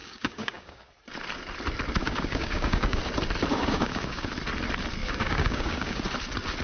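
Mountain bike tyres rolling fast over a carpet of dry fallen leaves and twigs: a dense crackling rattle with a low rumble underneath, picked up by a handlebar-mounted camera. It starts about a second in, after a quiet stretch with a few clicks.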